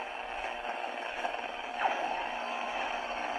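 Steady hiss of band noise from an HF amateur radio transceiver's speaker, held within the narrow voice band of a single-sideband receiver between transmissions. A faint whistle slowly rises in pitch from about one and a half seconds in.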